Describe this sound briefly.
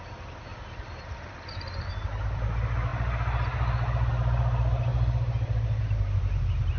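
Single-engine propeller light aircraft on its landing approach.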